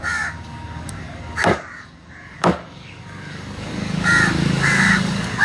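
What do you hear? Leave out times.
A large curved knife chopping fish on a wooden cutting table: sharp chops at uneven intervals, about nine in all, mostly in the first two-thirds. Crows caw again and again throughout.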